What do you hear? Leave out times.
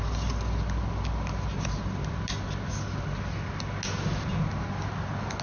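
Small plastic circles popping out of the holes in plastic Strandbeest fan blades as they are pushed through with a small iron rod, giving a few sharp clicks.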